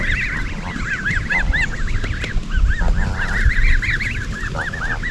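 Canada goose goslings peeping continuously, a dense run of short high chirps overlapping several times a second, with a few brief lower calls from the birds mixed in.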